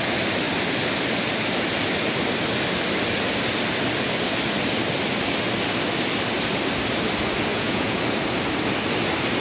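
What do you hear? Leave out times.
Waterfall rushing over rock ledges: a steady, unbroken roar of falling and splashing water.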